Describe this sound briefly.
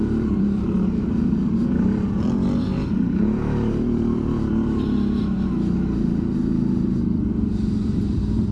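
ATV's V-twin engine running on the trail under throttle, its pitch rising and falling repeatedly as the rider works the throttle, with a couple of short dips.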